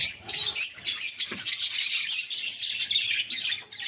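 A flock of budgerigars chattering, many high chirps overlapping without a break.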